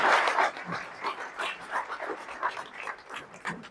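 Audience applauding, loudest at the start and thinning out to scattered claps toward the end.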